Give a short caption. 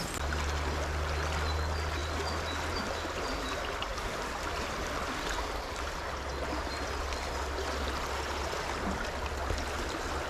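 Small brook running high after flooding, a steady rush of water over stones.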